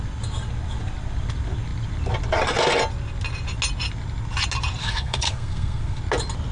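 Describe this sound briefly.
Scattered metallic clinks and knocks of stainless camping coffee gear being handled and set down on a wooden tabletop: a collapsible wire-spiral pour-over dripper and a gooseneck kettle.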